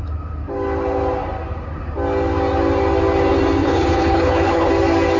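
Approaching CSX freight locomotive's air horn sounding over the low rumble of the train. It comes in short blasts at first, then from about two and a half seconds in one long unbroken blast that grows louder as the train closes in. The railfan takes it for a stuck horn.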